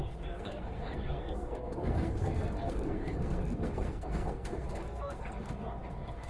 Beitou District, Taipei City - In the subway